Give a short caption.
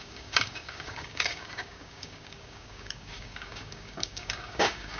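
Scattered small clicks and taps as a cordless drill battery pack is handled: the rechargeable cells, a contact plate and the plastic casing knocking against each other under the fingers.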